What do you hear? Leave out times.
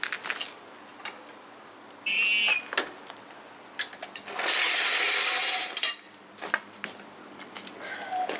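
Metal tools and wheel hardware clinking and clanking at the truck's front wheel.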